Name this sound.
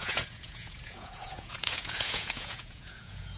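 outdoor ambience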